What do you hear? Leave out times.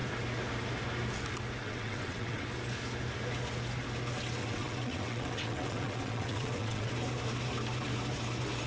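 Steady low hum with an even hiss over it, a motor running continuously, with a few faint clicks.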